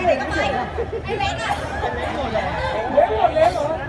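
Several people talking and calling out over one another: the chatter of players and spectators along the sideline of a football match.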